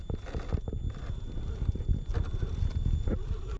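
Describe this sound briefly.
Axial SCX10 RC rock crawler grinding over rocks: a thin, steady high electric-motor and gear whine with irregular clattering knocks of tyres and plastic chassis on stone, growing louder as it nears.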